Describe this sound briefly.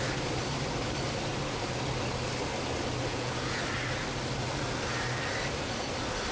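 Crows cawing repeatedly in short calls over a steady rushing background noise.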